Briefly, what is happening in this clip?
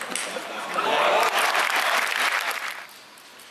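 Table tennis ball struck back and forth in a fast rally: sharp clicks of the ball on the bats and the table.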